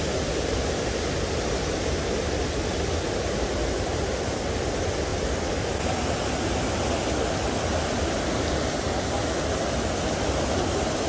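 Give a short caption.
Ruiru River in flood, over its banks: muddy floodwater rushing and churning in a steady low rushing noise.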